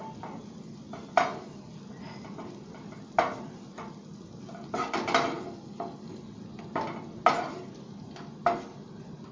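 Spatula knocking and scraping against a non-stick kadai while fried cashews and raisins are scooped out of hot ghee: a run of sharp knocks every second or so, over a faint sizzle of the ghee.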